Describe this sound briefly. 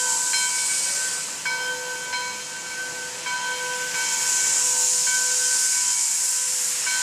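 Steam locomotive venting steam.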